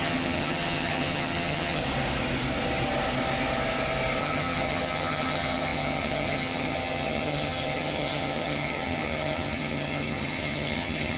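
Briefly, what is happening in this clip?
Two TÅGAB TMY diesel-electric locomotives running in multiple, with Nohab-built bodies and EMD two-stroke V16 engines, approaching and passing close while hauling a loaded timber train.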